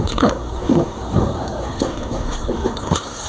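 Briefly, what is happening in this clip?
Plastic packaging crinkling and crackling as it is handled, with scattered sharp clicks and knocks.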